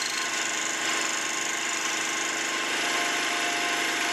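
Mini lathe running steadily, its spindle spinning a small diamond burr that grinds a slot into a steel shell holder: an even motor hum with a few held tones under a constant high grinding hiss.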